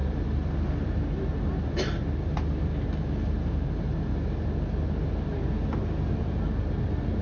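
Scania articulated bus running, heard from inside the passenger cabin: a steady low engine and road drone, with a brief sharp noise about one and a half seconds in and a couple of faint clicks later.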